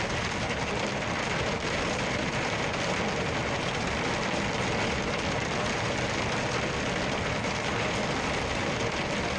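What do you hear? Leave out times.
Hail and rain drumming on a truck cab's roof and windscreen, heard from inside the cab as a dense, steady clatter of small impacts.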